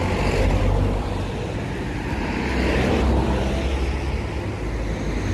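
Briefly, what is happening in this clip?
Road traffic: cars passing one after another, three swells of tyre and engine noise that rise and fade over a low rumble.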